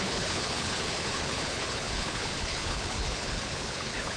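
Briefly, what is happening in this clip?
Steady, even hiss of outdoor background noise.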